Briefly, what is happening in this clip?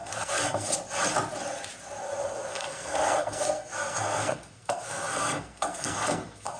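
Spokeshave cutting along a beech table leg in repeated quick strokes, a dry rasping sound of the blade shaving the wood.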